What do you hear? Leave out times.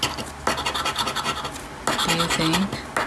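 A coin scraping the coating off a paper lottery scratch-off ticket in rapid, repeated strokes.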